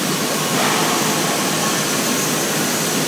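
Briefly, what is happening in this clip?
Steady, even rushing noise of a steel foundry floor during bottom-pour casting from a ladle, with flames burning off the tops of the moulds.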